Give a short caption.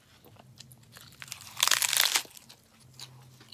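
Close-up chewing of a lettuce-wrapped meatless burger: a steady run of small wet crunching clicks.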